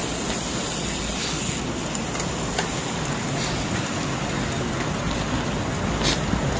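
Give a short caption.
Steady wind rushing over the microphone and tyre noise of a bicycle riding along a paved road.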